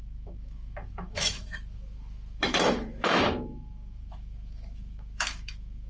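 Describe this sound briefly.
Scattered clicks and knocks of tools handled against a bench vise that holds a glued stack of ebony and metal spacers.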